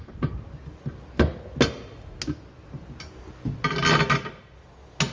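Steel carriage bolts clinking and knocking against a steel fifth-wheel base rail as they are slid through its holes into the truck bed: a series of sharp metallic clinks, with a longer rattling clatter about three and a half seconds in.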